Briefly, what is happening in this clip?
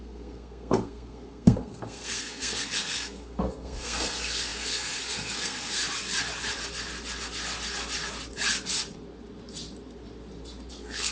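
A hand baren rubbed firmly back and forth over the back of a sheet of paper laid on an inked aluminium-foil litho plate, burnishing the ink onto the paper to pull a print: a dry, scratchy rubbing in long stretches with short pauses.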